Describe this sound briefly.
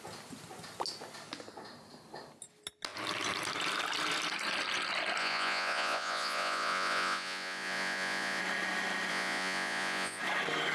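An electric hand mixer runs steadily, its wire beaters whipping egg whites and sugar to a stiff meringue in a glass bowl.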